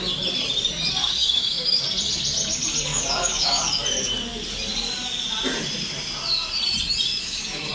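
Many caged canaries chirping and trilling together, with a fast trill about two seconds in.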